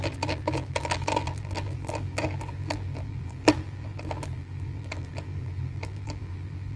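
Quick runs of small clicks and taps from gloved hands handling wires at the terminal cup of a carpeted subwoofer box, with one sharp knock about three seconds in and scattered clicks after, over a steady low hum.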